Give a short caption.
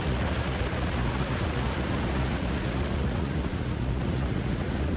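Loud, steady wind rush and road noise of a vehicle travelling at highway speed, with wind blowing across the microphone.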